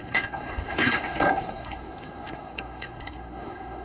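A few knocks and clicks from the camera being picked up and moved, with the sharpest knock about a second in.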